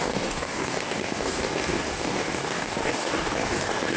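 Rain falling steadily, a dense patter of drops.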